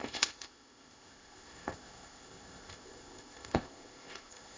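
Stiff plastic-coated baseball cards being handled and shuffled by hand: a few sharp clicks and taps of card edges, the loudest a little under four seconds in, over a faint low hum.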